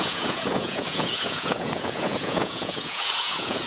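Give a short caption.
4WD radio-controlled off-road cars racing on the track, their motors whining and wavering in pitch as the throttle changes.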